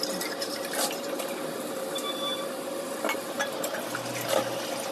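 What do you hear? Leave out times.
Dishes being washed by hand in a stainless steel kitchen sink: scattered, irregular clinks and knocks of crockery and utensils.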